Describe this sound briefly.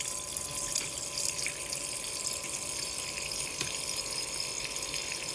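HadinEEon electric milk frother running with its non-frothing whisk, spinning and heating the milk: a faint, steady hum with the swirl of liquid.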